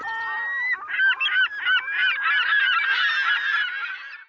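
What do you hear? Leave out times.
A flock of geese honking.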